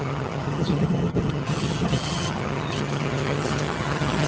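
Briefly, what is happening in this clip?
Street traffic: a motor vehicle's engine runs close by as a steady low hum.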